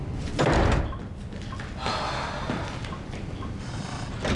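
A light switch clicks, then about a second later a door shuts with a dull thud.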